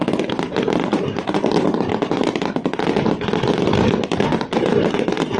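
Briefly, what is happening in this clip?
Fireworks going off in rapid succession.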